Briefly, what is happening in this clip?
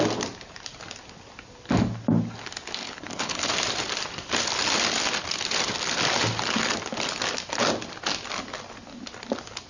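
Thin clear plastic packaging bags crinkling and rustling in repeated bursts as they are handled and pulled off a figure.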